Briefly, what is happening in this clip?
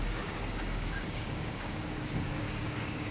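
Truck engine running with a steady low rumble, heard from inside the cab.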